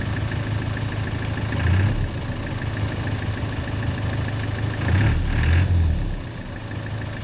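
Off-road 4x4 engine running steadily, revving hard in two bursts: briefly about one and a half seconds in, then longer around four and a half to five and a half seconds in, as the vehicle works at a steep dirt bank climb.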